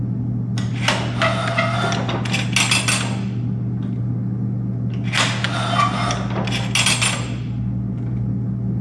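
Metal clicking and clattering from a bandsaw blade tooth setter as the blade is stepped along and the setter handle is worked, in two bursts about four seconds apart. A steady low hum runs underneath.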